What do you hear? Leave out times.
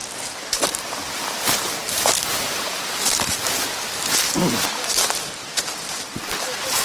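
Footsteps of several people walking on a stony gravel path: crunching steps at an uneven pace.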